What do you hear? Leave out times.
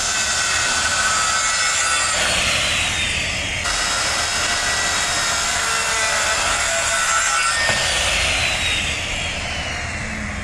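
Corded circular saw cutting through a thick wooden post.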